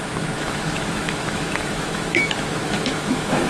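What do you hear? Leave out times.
A cat eating at close range: soft, wet mouth clicks and smacks from its tongue and teeth.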